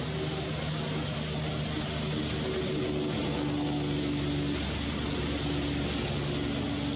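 A steady engine drone: a low hum under a broad hiss, holding level without breaks.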